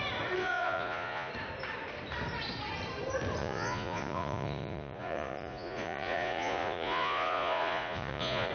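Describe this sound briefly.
Basketball game sounds in a large gym: a basketball dribbled on the hardwood court, with the voices of players and spectators calling and chattering throughout, all echoing in the hall.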